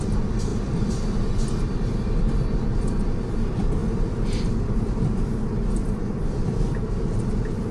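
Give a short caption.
Steady, deep road and tyre noise heard inside the cabin of a 2020 Tesla Model 3, an electric car, driving on wet roads in the rain, with faint brief hissing streaks now and then.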